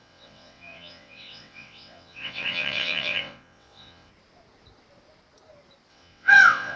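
Small birds chirping in the background, picked up by a video-call microphone, with a quick trill of rapidly repeated high notes about halfway through and one louder, sharp call near the end.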